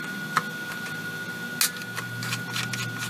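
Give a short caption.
Screwdriver working small screws inside a night vision monocular's housing: scattered light clicks and scrapes.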